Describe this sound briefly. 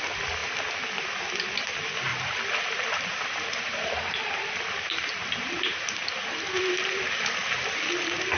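Gram-flour pakora batter deep-frying in hot oil in a frying pan, sizzling and crackling steadily. A few sharp clicks stand out.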